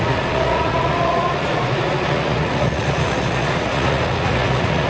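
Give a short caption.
Scania K280UB city bus under way, heard from inside the passenger cabin: its rear-mounted Scania DC9 9.3-litre inline five-cylinder turbo diesel and ZF Ecomat six-speed automatic gearbox running steadily, with road noise.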